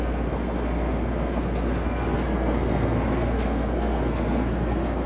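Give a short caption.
Heavy downpour of rain, very hard ("súper, súper fuerte"): a loud, steady, dense hiss with a constant low rumble underneath.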